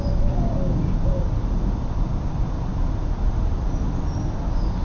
3 minute recording of my back garden recorded on a Yamaha Pocketrak
Solihull, UK, 13 August